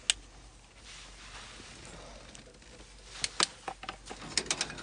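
Sharp clicks and light metallic clinks of hand tools and parts being handled against a gas furnace's sheet-metal cabinet: a few at the start and a cluster about three and a half to four and a half seconds in.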